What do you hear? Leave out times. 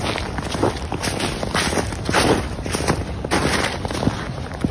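Quick footsteps of winter boots crunching through snow, a steady stride of short crunches with a few heavier steps.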